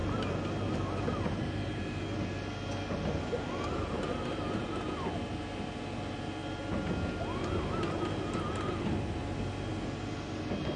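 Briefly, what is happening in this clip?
Horizon BQ-440 four-clamp perfect binder running through its binding cycle: a steady machine hum.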